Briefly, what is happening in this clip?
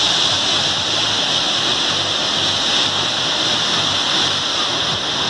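Waterfall's steady rush of water falling into its pool.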